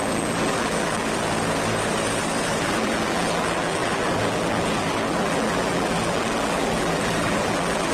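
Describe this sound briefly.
Bell 412HP twin-turboshaft helicopter running on the ground with its rotors turning. A steady high turbine whine sits over an even lower hum from rotor and gearbox.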